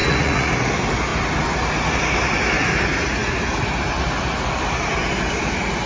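Steady rushing noise of wind and choppy sea water, with no speech.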